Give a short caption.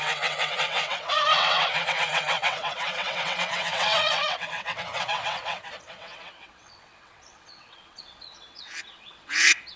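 A flock of waterfowl calling together in a dense chorus.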